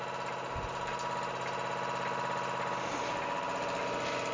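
Mamod ME3 model marine steam engine running steadily at speed, with a fast, even chuffing beat, slowly getting louder.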